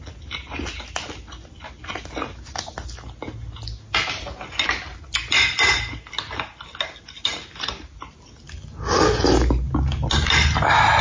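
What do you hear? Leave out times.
Close-up eating sounds of a person chewing steamed mussels and fried milkfish: wet chewing and smacking with scattered sharp clicks and a few crunches.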